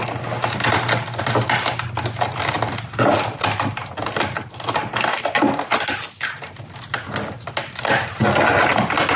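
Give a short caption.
Vinyl wrap film being handled and pressed onto a car's plastic door trim panel: irregular crinkling and rustling of the film, with light taps and clicks.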